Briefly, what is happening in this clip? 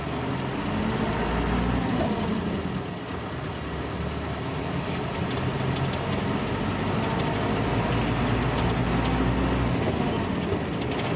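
Engine and road noise inside a moving vehicle's cabin, the engine note rising and falling as the vehicle speeds up and slows, with now and then a sharp rattle or knock.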